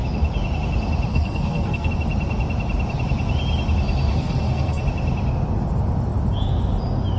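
Birds calling: one long, even, high trill lasting about six seconds, with a few short chirps over it, above a steady low rumble of background noise.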